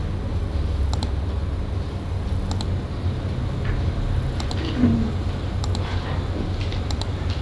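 Computer mouse clicking five times, every second or two, each click a quick pair of ticks, over a low steady room hum.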